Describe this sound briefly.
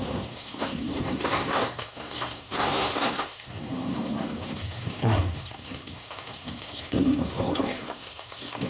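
Smoked haddock fillet frying in olive oil with garlic, chilli and parsley: a steady sizzle from the pan, with occasional clatters and knocks of kitchen utensils and crockery.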